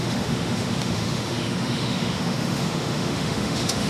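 Steady outdoor background noise, an even low rush, with a couple of faint bird chirps about two seconds in.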